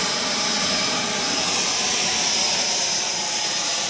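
Wren miniature gas-turbine jet engine running steadily in a model Bluebird hydroplane: a constant high whistle over a loud rushing hiss.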